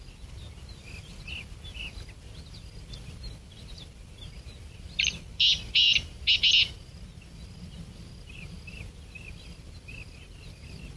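Black francolin calling: a quick run of about five loud, harsh notes about five seconds in. Faint, repeated chirps of other small birds run underneath.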